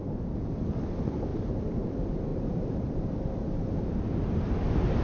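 Rushing wind noise, growing steadily louder.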